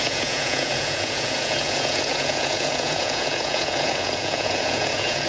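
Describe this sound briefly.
Steady, loud rushing noise of a typhoon storm: heavy rain and fast-flowing floodwater.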